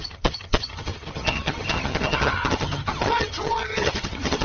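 Battle sound from a war film: dense automatic rifle and machine-gun fire, with men shouting over it in the middle.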